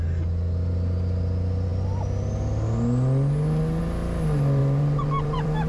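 2005 Cummins 5.9 diesel truck engine heard from inside the cab. It runs steadily, then accelerates from about two seconds in, its note climbing, with a turbo whistle rising in pitch. Near the middle it dips slightly and then holds a higher steady note.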